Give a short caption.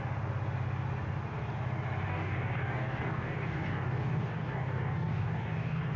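Diesel locomotives of an approaching freight train rumbling hard under load, a deep throbbing that grows steadily louder as the train nears.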